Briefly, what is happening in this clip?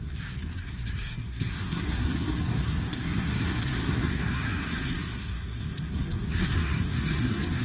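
Wind buffeting the microphone over the wash of small waves breaking on the beach.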